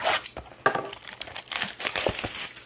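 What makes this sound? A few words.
plastic wrapping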